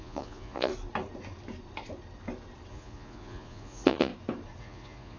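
Wooden spatula stirring a thick tomato-and-egg sauce in a nonstick frying pan, with scattered light knocks and scrapes against the pan. Two or three sharper knocks come about three-quarters of the way through.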